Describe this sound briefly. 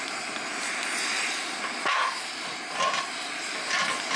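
Split firewood logs set down and shifted on the metal lid of a cast-iron kazan: about a dozen sharp wood-on-metal clunks at irregular intervals, some with a short ring, over a steady hiss.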